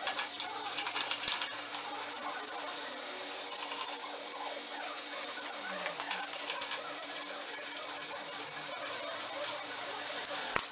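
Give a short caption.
Ratchet wrench clicking in quick irregular runs with light metal tool clinks, as the exhaust Y-pipe bolts are worked loose.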